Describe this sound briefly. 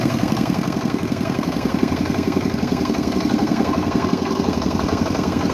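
Kirloskar diesel engine on a concrete mixer running steadily, with a fast, even firing beat.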